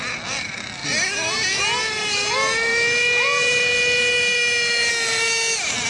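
Nitro RC drag car's small two-stroke glow engine revving at a high, steady pitch, with a few short throttle blips. About six seconds in the pitch drops sharply, then climbs back up.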